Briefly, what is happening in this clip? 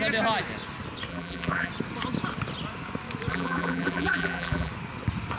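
Football players shouting across a grass pitch, over scattered thuds of ball kicks and running feet.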